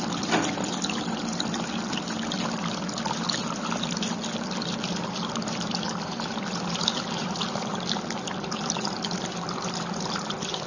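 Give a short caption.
Steady trickle of water from a tiered terracotta tabletop fountain, spilling over the lips of its clay bowls into the dishes below.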